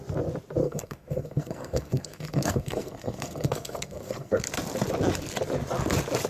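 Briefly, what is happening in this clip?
Crinkling wrappers and cardboard tearing and scraping as a trading-card blaster box is opened and its packs handled. The noise comes in bursts.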